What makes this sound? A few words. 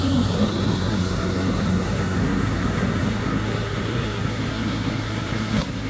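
lawn mower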